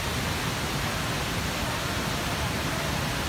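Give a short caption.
Artificial indoor waterfall, the Rain Vortex, heard close up: a steady, even rush of a large volume of water falling through its round opening.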